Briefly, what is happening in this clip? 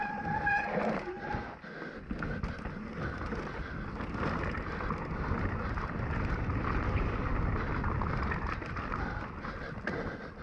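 Mountain bike riding down a rough dirt singletrack: the tyres roll over dirt and rocks and the bike rattles and knocks.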